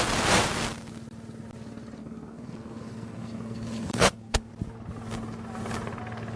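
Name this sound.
engine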